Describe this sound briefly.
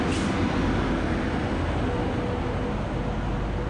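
Electric locomotive standing at the platform, its cooling blowers and equipment running with a steady hum over a low rumble.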